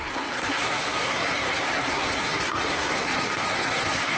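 Beer-based pork-knuckle broth boiling hard in a non-stick frying pan as it reduces to a thick glaze, a dense, even bubbling crackle that starts abruptly. A single sharp click comes about three seconds in, and a metal spoon stirs through the bubbling near the end.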